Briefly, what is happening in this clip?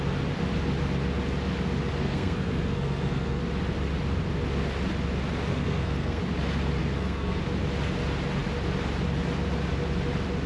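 Harbour ferry's engines droning steadily under the rush of its wake and wind on the microphone.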